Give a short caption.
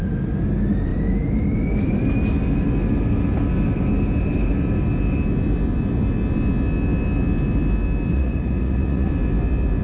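Airbus A320-200 jet engines heard from inside the cabin, spooling up to takeoff thrust. A loud low rumble carries on throughout.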